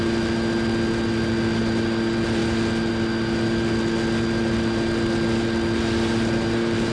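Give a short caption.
Skywalker X-8 flying wing's electric motor and pusher propeller at steady cruise, picked up by the onboard camera: an unchanging hum of several held tones over a constant rush of wind.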